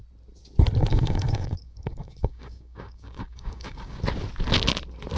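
A cat's face and mouth rubbing and chewing against a microphone, close up: loud scraping and crackling that starts suddenly about half a second in, then many scattered clicks and crunches that grow denser.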